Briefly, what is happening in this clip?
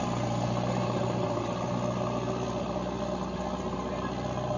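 JCB 3DX backhoe loader's diesel engine running steadily under load as the front bucket pushes soil.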